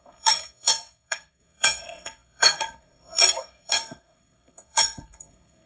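Cutlery clinking against a dish while eating: about eight sharp, ringing taps at an uneven pace.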